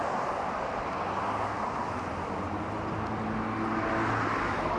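Steady street traffic noise, with a vehicle engine hum that swells a little about three to four seconds in.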